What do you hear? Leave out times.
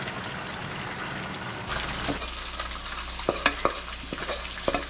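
Tautog fillets sizzling as they fry in butter in a stainless steel skillet.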